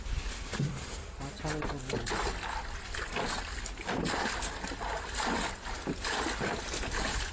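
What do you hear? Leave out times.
Hands of green bananas being dipped and swished in a tub of water, with repeated irregular splashes and sloshing, and light knocks as they are set into plastic crates.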